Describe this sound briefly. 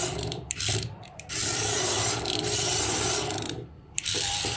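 Small electric motor and gears of a remote-control toy praying mantis running as its legs walk.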